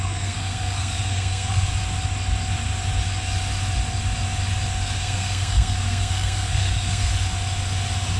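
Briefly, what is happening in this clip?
C58-class steam locomotive blowing steam from its open cylinder drain cocks, a steady hiss over a low rumble.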